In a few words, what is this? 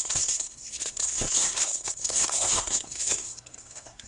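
card pack wrapper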